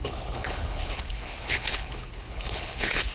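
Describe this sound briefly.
Plastic buckets being carried, set down and picked up: a handful of faint, short knocks and rustles.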